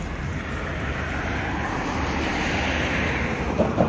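Steady outdoor rushing noise over a low hum, swelling about three seconds in and easing off, with a brief knock near the end.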